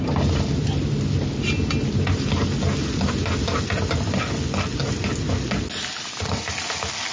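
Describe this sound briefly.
Razor clams stir-frying in hot oil in a wok, sizzling loudly, with the clicks of stirring against the metal.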